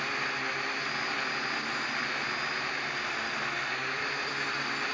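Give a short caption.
Quadcopter drone's motors and propellers whirring steadily in flight, heard through the drone's own camera microphone, with a few held tones in the whir.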